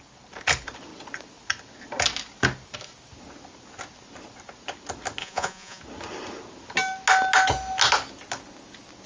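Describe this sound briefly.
Scattered light clicks and taps of small parts being handled as wire ends are fitted with crimp ferrules.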